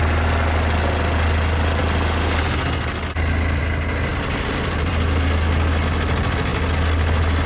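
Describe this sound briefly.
Compact excavator's diesel engine running steadily, with the pile-driver attachment on its arm driving a wood piling.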